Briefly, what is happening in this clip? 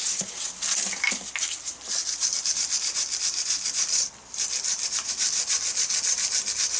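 Hammer and punch driving a rust-seized pin out of a classic Mini rear radius arm: scattered sharp metal knocks.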